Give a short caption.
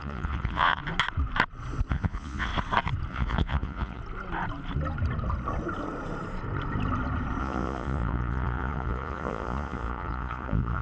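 Underwater sound of a scuba diver breathing: exhaled bubbles gurgling past the camera, over a continuous low rumble with frequent knocks and clicks from the handheld camera housing being moved.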